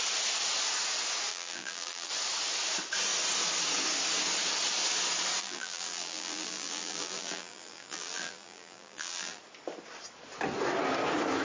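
Compressed-air gravity-feed spray gun hissing as it sprays polyurethane, in long passes with three brief breaks as the trigger is let off, then two short bursts. Near the end, a lower rubbing sound as the plywood crosscut sled slides on the table saw.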